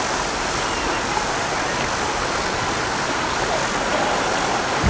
Shimen, New Taipei City - Water flow